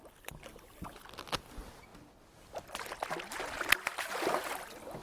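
A hooked walleye splashing and thrashing at the water's surface beside a fishing boat, with scattered splashes and knocks that grow busier about three seconds in. A sharp, louder splash near four seconds comes as the fish is lifted and drops back into the water.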